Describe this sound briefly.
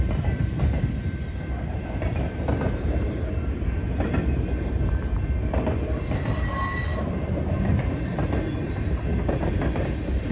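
Freight cars of a fast-moving freight train, tank cars and covered hoppers, rolling past with a steady rumble and their wheels clicking over the rail joints.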